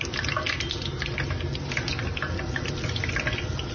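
Hot frying oil sizzling steadily in a pan, crackling with many small pops, as freshly fried sweet sesame patties drain in a mesh strainer held over it.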